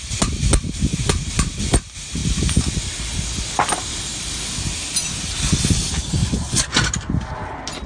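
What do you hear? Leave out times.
Metal clicks and knocks of hand tools against the parts of a truck's drum brake, over a steady hiss.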